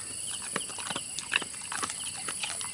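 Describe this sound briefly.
Insects shrilling steadily in high continuous tones, one of them chirping in quick, even pulses, over scattered light clicks and taps.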